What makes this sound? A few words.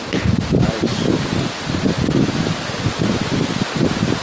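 compound bow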